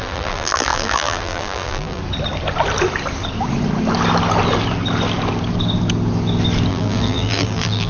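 A sharp click about half a second in, then a steady, even-pitched motor hum that starts about three and a half seconds in and holds on.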